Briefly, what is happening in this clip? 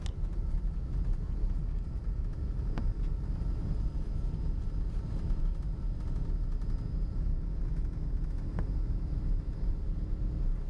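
Inside the cabin of a Singapore Airlines Airbus A380, the loud steady rumble of its Rolls-Royce Trent 900 jet engines and the wheels rolling along the runway, with a faint steady engine hum over it.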